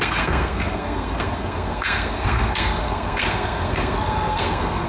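Footsteps on a hard floor: sharp clicks and taps at an uneven walking pace, about one or two a second, over a low rumble.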